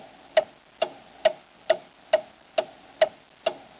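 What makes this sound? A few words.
clock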